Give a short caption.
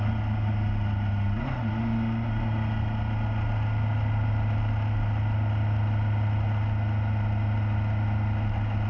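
Motorcycle engine running steadily at cruising speed, heard from a camera mounted on the bike.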